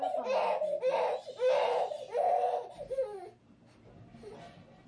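Infant crying in a run of short, loud wails that fade to quiet whimpers about three and a half seconds in: a fussy baby fighting her nap.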